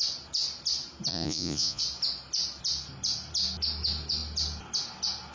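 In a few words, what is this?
prinia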